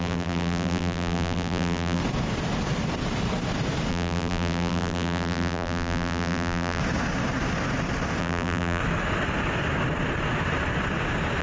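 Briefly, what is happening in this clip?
Steady in-flight roar of rushing wind and jet engines at the open rear cargo ramp of an aircraft, with MiG-35 fighters flying close behind.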